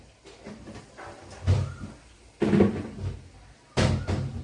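Several dull thumps and knocks at uneven gaps, the kind made by cupboard doors or pots being handled off to one side, with the last two close together near the end.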